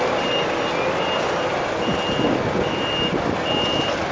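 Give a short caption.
Diesel engine of a double-decker touring coach running at low speed, close by, as the coach squeezes through a tight turn.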